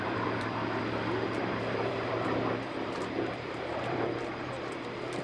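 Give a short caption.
Hawker Sea Fury's Bristol Centaurus radial piston engine and a MiG-15 jet flying over together in formation: a steady, even aircraft engine drone with a strong low hum.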